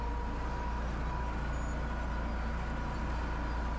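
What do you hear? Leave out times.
Universal U650 tractor's four-cylinder diesel engine running steadily, with a faint steady whine above the drone.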